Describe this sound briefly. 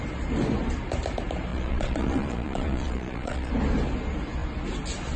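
An iPad stylus tip scribbling on the tablet's glass screen: scattered sharp ticks as the tip strikes and drags, several in quick clusters, over a low steady hum.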